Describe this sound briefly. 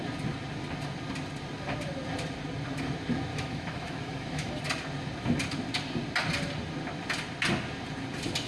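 Miele PT 5136 tumble dryer running.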